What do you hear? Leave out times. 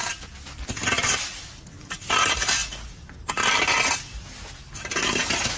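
Metal rake dragged in repeated strokes over dry leaves and concrete paving.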